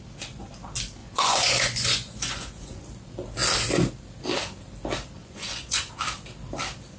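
Close-up mouth sounds of someone eating a raw shallot: two loud crunchy bites about two seconds apart, then quieter chewing clicks.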